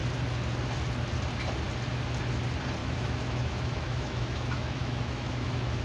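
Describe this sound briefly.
Heavy rain pouring onto a paved parking lot and parked cars, a steady, even hiss, with a steady low hum underneath.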